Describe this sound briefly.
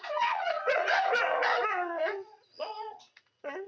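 Several street dogs howling and yelping, their long drawn-out howls overlapping with short yelping cries.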